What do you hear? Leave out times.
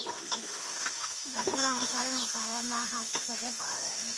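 Onion-tomato masala sizzling in an open aluminium pressure-cooker pot on a gas stove as fresh green chickpeas are tipped in and stirred with a steel ladle, which clinks and scrapes against the pot.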